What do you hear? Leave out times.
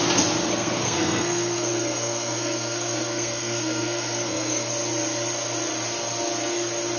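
Kirk Rudy paper-handling machinery running.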